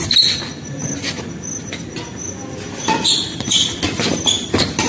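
Badminton rally sounds: sports shoes squeaking on the court, loudest about half a second in, and sharp clicks of rackets striking the shuttlecock, which come more often in the second half.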